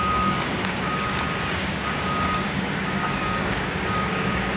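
Vehicle reversing alarm beeping steadily, one single-pitched beep about every second, over the low, steady hum of an engine running.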